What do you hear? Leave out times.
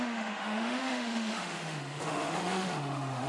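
Renault Clio rally cars cornering hard one after another, their engines revving up and down through gear changes, with some tyre squeal.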